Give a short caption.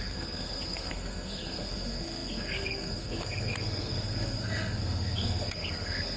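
Steady high-pitched insect drone.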